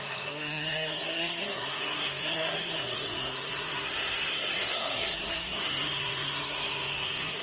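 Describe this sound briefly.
Rieju SMX 50cc two-stroke moped engine on its standard exhaust, heard from onboard as it accelerates through the gears, the pitch climbing and dropping back at each upshift.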